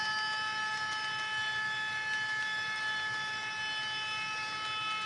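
H0-scale model freight train running past on the track: a steady high whine with several tones over a low rolling rumble. It fades out just before the end.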